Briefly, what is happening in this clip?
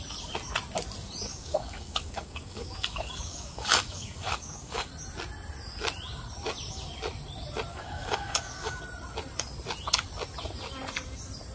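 Close-miked eating sounds: slurping rice noodles and chewing, with many short mouth clicks and smacks. A chicken clucks a few times in the background.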